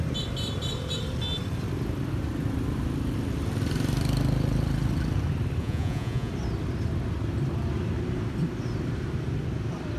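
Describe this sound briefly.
Street traffic.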